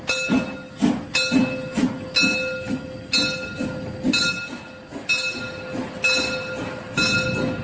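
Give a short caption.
Steam locomotive working steadily.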